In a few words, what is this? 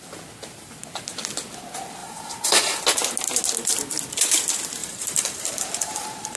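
footsteps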